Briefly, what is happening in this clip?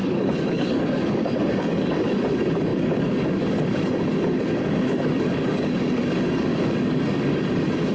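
Freight train's cars (tank cars and covered hoppers) rolling past close by: a loud, steady rumble of steel wheels on the rails.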